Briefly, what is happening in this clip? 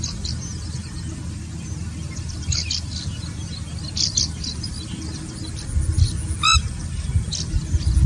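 Pheasant-tailed jacana calling repeatedly in short high notes.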